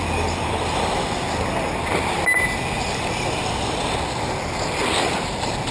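Steady outdoor wash of wind and faint RC model cars racing on a dirt track, with two sharp clicks about two seconds in, the second ringing briefly.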